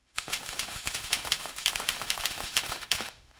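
Keys of a red manual typewriter being struck in a fast, dense run of clacks for about three seconds, starting just under half a second in.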